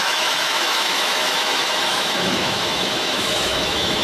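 Steady hiss inside a Tosaden streetcar's cab. A low rumble joins it about halfway through as the streetcar and a passing tram move alongside each other.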